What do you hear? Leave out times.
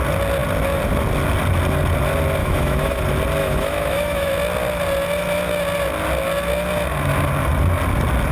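Winged sprint car's V8 engine at racing speed, heard from a camera in the car's cockpit.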